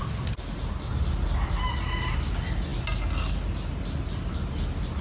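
Domestic fowl calling about two seconds in, over a low steady outdoor rumble.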